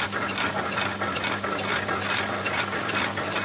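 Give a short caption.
Lathe boring the inner bore of a cast-iron rotavator hub held in the chuck.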